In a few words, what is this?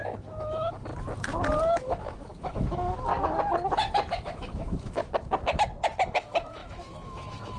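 chicken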